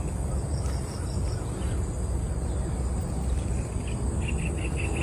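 Insects chirring steadily in the surrounding grass and trees, with a short run of quick chirps near the end and a fainter run about a second in, over a low rumble.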